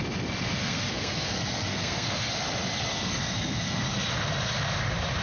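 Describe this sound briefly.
Boeing 747-400F freighter's four jet engines at take-off power on the runway roll: a loud, steady jet roar with a high whine that slowly drops in pitch.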